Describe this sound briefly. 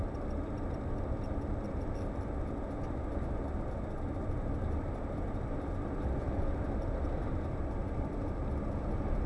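Scania S520 V8 truck heard from inside the cab, a steady mix of engine and road noise while driving.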